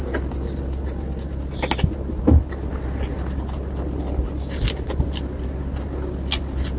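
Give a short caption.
Scattered knocks and thumps as hoof boots are fitted to a Shetland pony's feet, over a steady low hum.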